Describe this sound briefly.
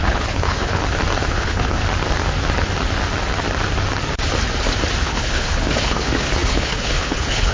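Steady rainfall: a dense hiss full of small drop ticks over a constant low rumble.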